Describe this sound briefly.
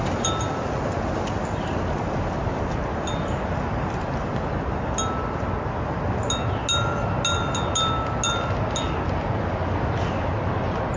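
Wind chime ringing in scattered, decaying strikes.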